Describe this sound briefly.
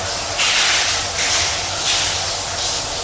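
Shower running: water spraying steadily from a hand-held shower head with an even hiss.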